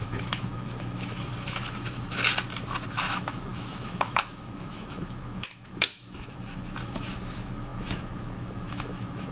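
A sheet of paper being handled and rolled into a tube on a table, with irregular rustling and crinkling and small clicks, over a steady low hum. The sound drops out briefly just after the middle.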